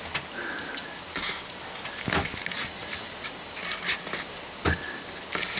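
Scattered, irregular light clicks and knocks, about a dozen, over a faint background; the two loudest come about two and four and a half seconds in.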